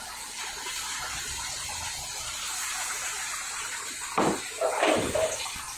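Masala gravy sizzling in an iron kadai over a gas burner, a steady hiss. From about two-thirds of the way in come a few sharp knocks and scrapes as paste is scraped from a cup into the pan and a metal ladle stirs it.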